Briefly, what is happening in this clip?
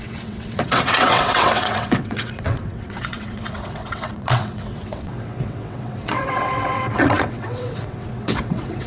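A scoop rustling through a plastic tub of crunchy caramel topping and scattering pieces onto a drink, with clinks and knocks, in two bursts.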